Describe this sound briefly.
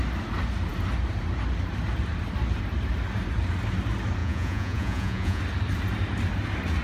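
Freight train of empty bulkhead flatcars rolling past on curved track: a steady loud rumble and clatter of wheels and cars.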